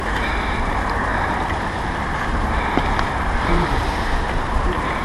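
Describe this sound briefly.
Wind blowing across the microphone: a steady low rumble that swells and fades, with an even hiss over it.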